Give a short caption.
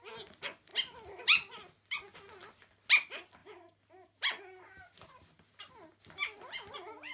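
Chihuahua puppies play-fighting.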